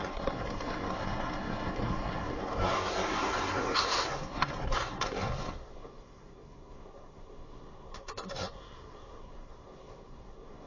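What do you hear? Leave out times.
Truck engine running loudly, heard from inside the cab of a truck crane.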